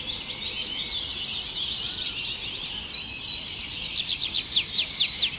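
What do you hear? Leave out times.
Several songbirds singing at once: a dense chorus of rapid trills and chirps over a faint steady hiss.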